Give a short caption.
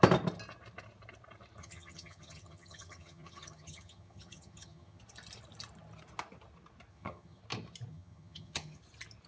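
Water pouring and dripping from a carton into a stainless steel pot of green beans.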